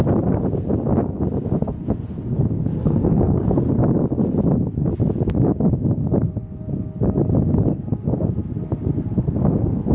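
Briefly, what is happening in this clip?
Wind buffeting the microphone: loud, gusting rumble and roar that fluctuates constantly.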